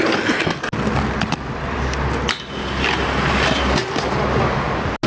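Inline skate wheels rolling on asphalt, broken by several sharp clacks of skates striking the ground or obstacles.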